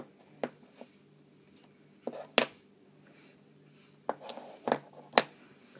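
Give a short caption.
Small hard resin charms clicking and tapping against each other and on the table as they are picked up, shifted and set down by hand: irregular light clicks, a few at a time, over a faint steady hum.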